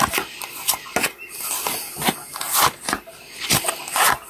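Cards dealt one by one from a hand-held deck and laid onto a soft cloth: an irregular run of soft card flicks and slides, about a dozen in all.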